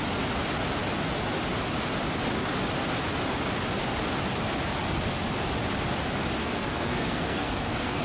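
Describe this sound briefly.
Victoria Falls on the Zambezi: a huge curtain of water plunging into the gorge, a loud, steady, unbroken rush of falling water.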